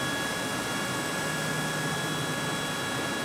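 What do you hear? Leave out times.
CNC machining center running with coolant spraying inside its enclosure: a steady rushing hiss with several thin, steady high whines over it.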